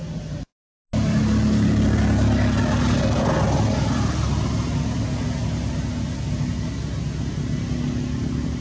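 A motor engine's steady drone with a low hum. It cuts out completely for about half a second just under a second in, comes back louder, then slowly eases off.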